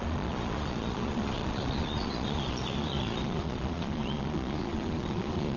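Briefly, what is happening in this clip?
Outdoor garden ambience.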